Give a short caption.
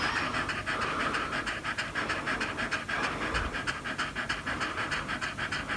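Staffordshire bull terrier panting rapidly and evenly while in labour, delivering a puppy. The panting is faint.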